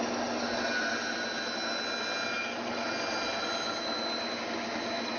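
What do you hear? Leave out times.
Bandsaw running and cutting through a hardwood spoon blank: a steady motor hum and blade whine over the rasp of the cut.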